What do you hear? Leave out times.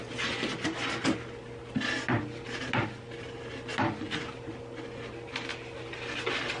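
Things being handled in and around a glass reptile terrarium.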